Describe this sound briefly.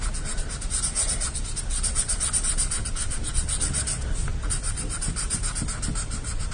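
Brown felt-tip pen scribbling on card paper, rapid back-and-forth colouring strokes in bursts with short pauses.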